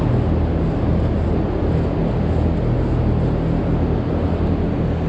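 Steady, loud, low machine drone with a hum in it, which cuts off abruptly near the end, leaving a quieter hum.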